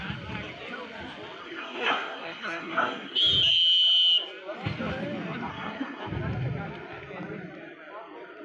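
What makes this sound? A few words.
whistle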